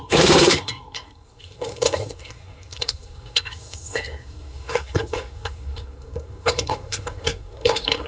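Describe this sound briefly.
Power tool running two bolts in, in five short bursts.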